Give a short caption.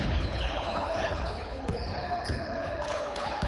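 Indoor volleyball being played in a large, echoing gymnasium: several sharp thumps of the ball being struck by players' hands and forearms, over players' shouts and chatter.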